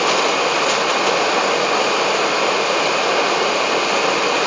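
Steady cabin noise inside an Airbus A380 taxiing on the ground: the hiss of the cabin air and the engines, with a faint steady high whine.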